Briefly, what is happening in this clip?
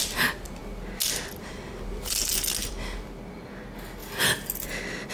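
Close handling noises of things being taken from a box: scattered sharp clicks and taps, with two short spells of cloth rustling.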